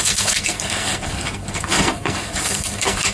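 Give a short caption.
Masking tape and clear plastic film being peeled off a carbon-fibre wing by hand, crackling and rustling in short bursts with small ticks.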